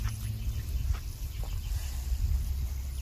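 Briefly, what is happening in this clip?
Outdoor ambience: a low, gusting wind rumble on the microphone, with a few scattered footsteps and rustles through the garden plants.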